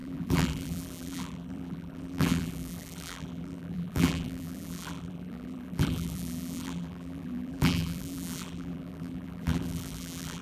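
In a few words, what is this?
barbell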